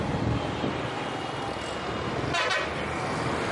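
Road traffic with the engines of passing motorcycles and trucks. A vehicle horn gives two quick toots about two seconds in, the loudest sound here.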